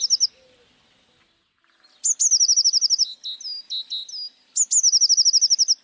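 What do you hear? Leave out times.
Blue tit singing.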